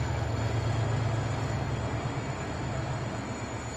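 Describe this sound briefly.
KiwiRail DFB-class diesel-electric locomotive pulling a train away.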